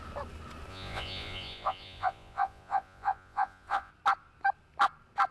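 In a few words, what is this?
turkey call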